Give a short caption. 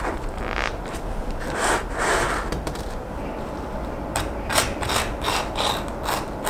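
Spoon spreading mayonnaise over toasted white bread.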